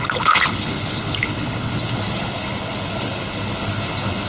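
A brief splash of water among reeds about half a second in, then a few faint drips.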